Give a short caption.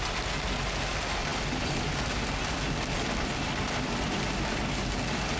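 Heavy rain falling on a car's roof and windscreen, heard from inside the moving car as a steady hiss with scattered ticks of drops, over the car's low rumble.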